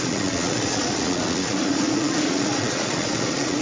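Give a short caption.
Steady machinery drone of a continuous French-fry production line: a constant hum over a broad, even hiss.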